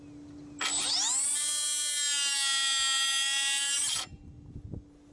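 Cordless oscillating multi-tool with a plastic-cutting blade, cutting into a plastic dash radio bezel. It spins up quickly to a steady high whine about half a second in, runs for about three and a half seconds, and stops suddenly.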